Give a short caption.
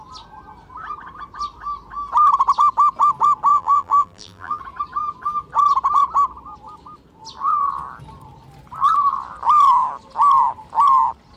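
Zebra dove (perkutut) singing.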